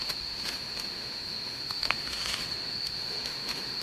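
Steady high trill of a cricket, with scattered light clicks and crackles as wooden skewers of sauced octopus are moved on a foil-lined charcoal grill.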